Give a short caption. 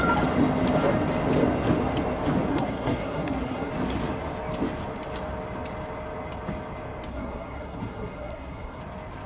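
Diesel-hauled passenger train, top-and-tailed by 37409 and 70005, running along the line and moving away. Its rumble fades steadily, with irregular sharp clicks of wheels over the track.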